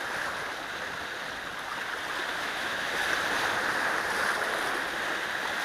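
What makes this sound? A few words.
waves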